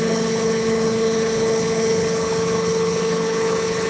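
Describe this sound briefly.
Hydraulic sawdust and wood-shaving bagging baler running: its motor and hydraulic pump give a steady hum with a whine, the pitch shifting a little a few times as the press works.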